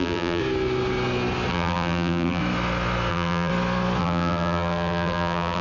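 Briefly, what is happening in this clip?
Suzuki SV650's 90-degree V-twin engine at race pace, heard from on the bike.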